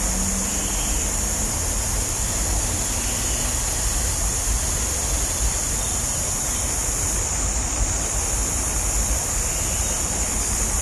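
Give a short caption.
Rainforest ambience: a steady high-pitched insect chorus drone over a low rumble.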